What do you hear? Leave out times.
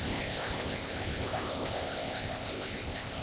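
Steady hiss of static-like noise, even across low and high pitches.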